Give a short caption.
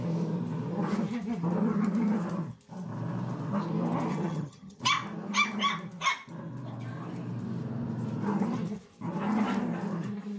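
Cavalier King Charles spaniels play-growling over a rope toy in long low runs with short pauses between them.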